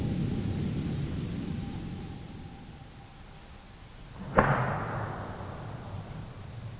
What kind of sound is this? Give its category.
Sound effects > Natural elements and explosions